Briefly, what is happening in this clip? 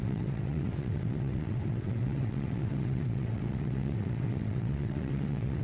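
Steady cabin noise of a Boeing 787-8 airliner in flight, heard from inside the cabin: a constant low rush of engine and airflow noise with no distinct events.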